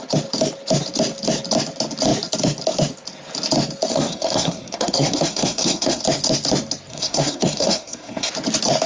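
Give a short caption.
Hand ratchet clicking in quick, rapid strokes, turning the forcing screw of a puller to pull a brake drum off a rear axle.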